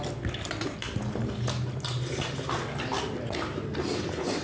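Eating with the hands: fingers mixing and scooping rice on plates and in a bowl, with many small irregular clicks and clatters of dishware.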